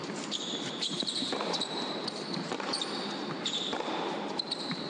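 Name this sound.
tennis rally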